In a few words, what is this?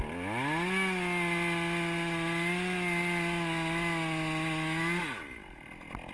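chainsaw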